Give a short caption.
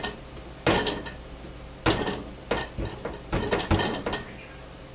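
A metal fork stabbing repeatedly into chunks of raw cartilage meat.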